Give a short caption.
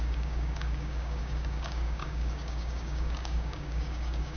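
Scattered faint clicks of computer input devices at a desk, over a steady low electrical hum from the recording setup.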